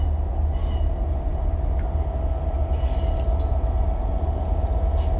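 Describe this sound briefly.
Class 67 diesel locomotive with its V12 two-stroke engine running as it hauls a rake of passenger coaches slowly past, a steady low rumble throughout.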